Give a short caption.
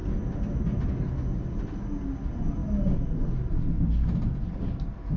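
Siemens Combino C1 tram running, heard from the cab: a steady hum and rumble from the motors and wheels on the rails, with scattered sharp knocks over the track.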